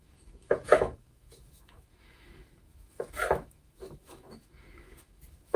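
Dough being cut into pieces on a countertop with a small metal cutter: three short scrapes, each a few tenths of a second long, about two and a half seconds apart.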